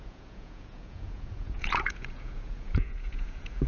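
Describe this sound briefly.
Water sloshing and dripping around a GoPro in its waterproof housing as it comes up through the surface and goes back under.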